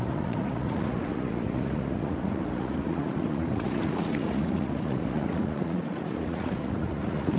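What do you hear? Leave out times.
Boeing 929 Jetfoil hydrofoil under way: the steady hum of its gas-turbine waterjet propulsion under rushing water and wind on the microphone.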